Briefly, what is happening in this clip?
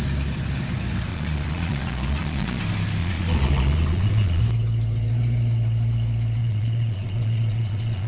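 Car engines running at low speed, a deep steady rumble that shifts pitch a few times.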